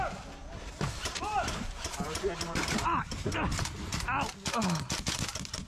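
Airsoft guns firing as a string of sharp clicks and short bursts, with people shouting over them.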